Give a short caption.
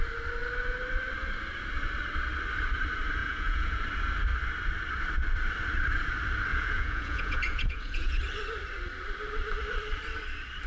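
Electric go-kart running at speed: a steady high motor whine, with a lower whine that rises in pitch again and again as the kart accelerates out of corners, over a constant low rumble.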